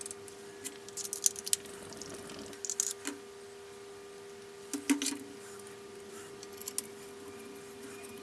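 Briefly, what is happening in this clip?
Small metal parts clicking and tapping as a stud is handled and worked into a cast-iron gearbox housing with a small hand tool.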